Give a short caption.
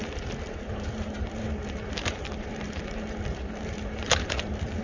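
Electric bike being ridden: wind rumble on the microphone and road noise, with a steady low hum running throughout and a few sharp clicks.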